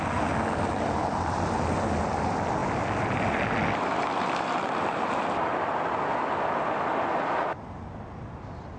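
Steady city street traffic noise, the rush of passing cars, dropping noticeably quieter about seven and a half seconds in.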